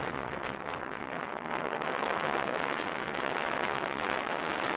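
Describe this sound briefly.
Strong gusting wind blowing across the camera's microphone, a steady dense rushing noise that swells a little now and then.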